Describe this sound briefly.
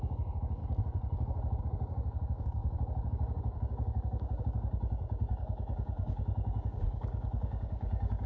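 Royal Enfield Himalayan's 411 cc single-cylinder engine running under way.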